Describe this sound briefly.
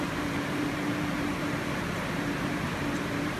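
Steady whirring hum of running machinery, like a ventilation fan, with one steady low tone throughout.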